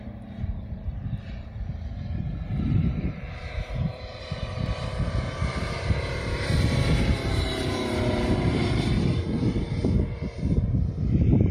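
Radio-controlled scale model Fokker D-VII biplane flying overhead, its engine's pitch shifting as it passes and sliding down about two-thirds through. Gusty wind rumbles on the microphone, growing stronger near the end.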